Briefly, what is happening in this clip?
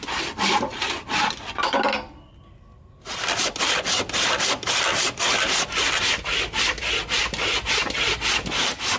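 Hand saw cutting rapidly through a Millettia leucantha hardwood blank in quick, even strokes, sawing a row of relief cuts down to the marked axe-handle outline.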